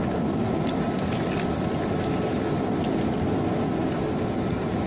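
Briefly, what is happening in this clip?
Boeing 737-300's CFM56 turbofan engines running at taxi power, heard from inside the cabin as a steady rumble and whine with occasional light rattles.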